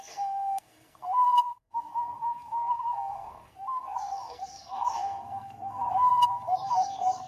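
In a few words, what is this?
zebra dove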